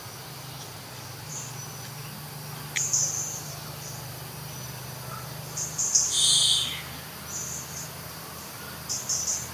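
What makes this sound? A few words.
insects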